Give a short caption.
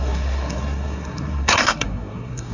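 Die-cast toy cars handled on rocks.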